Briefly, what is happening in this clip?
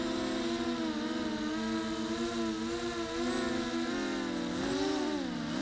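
Quadcopter's four brushless motors and propellers whining in flight, heard from its onboard camera.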